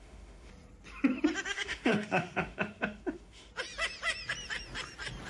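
Laughter in rapid repeated bursts, starting about half a second in after a quiet moment, with higher-pitched giggling toward the end.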